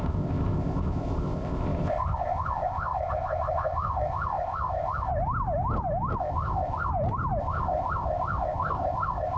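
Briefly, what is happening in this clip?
Police motorcycle siren sounding a fast yelp.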